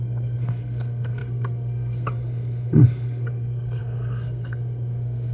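A person chewing a thick strip of smoked beef jerky with the mouth closed, giving small scattered wet clicks. A brief louder low sound comes about two and a half seconds in. A steady low hum runs underneath.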